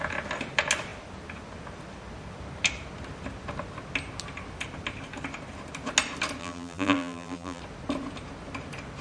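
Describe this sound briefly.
Bolts being fitted and started by hand into a tractor engine's front cover, with scattered irregular metal clicks and taps and a few louder knocks.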